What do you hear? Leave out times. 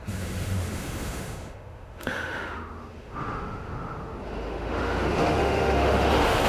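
Adventure and dual-sport motorcycles riding past on a dusty dirt trail.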